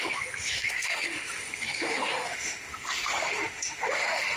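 Floodwater sloshing and splashing in irregular bursts, about once a second, as a motorcycle is walked by hand through shin-deep water.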